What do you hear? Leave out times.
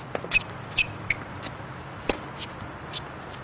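Tennis balls being struck with a racket and bouncing on a hard court.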